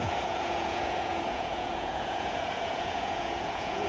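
Steady whirring hiss of running machinery, with a faint low hum that comes and goes.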